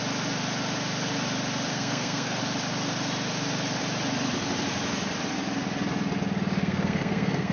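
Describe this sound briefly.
1985 Wood-Mizer LT-30 band sawmill running, its engine held at a steady speed while the band blade saws through a log.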